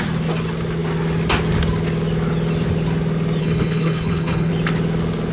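A steady low hum of a running motor, with one sharp knock about one and a half seconds in.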